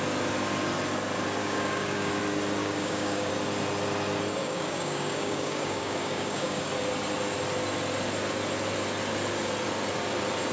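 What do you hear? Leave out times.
Wood-Mizer LT70 bandsaw mill running at a steady pitch as its band blade cuts a board from a quartered log.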